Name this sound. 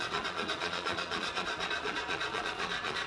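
metal file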